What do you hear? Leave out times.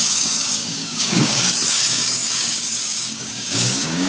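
Metalworking noise.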